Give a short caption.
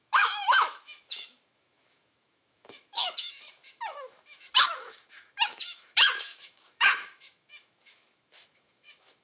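English bulldog puppy barking and growling in short, irregular bursts while biting and wrestling with its dog bed.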